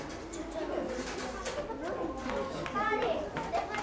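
Many children's voices chattering over one another, with one higher child's voice standing out about three seconds in.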